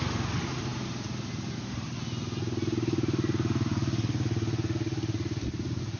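A motor vehicle engine running at a distance, a low hum with rapid pulsing that grows louder about three seconds in and then slowly fades, as if passing by.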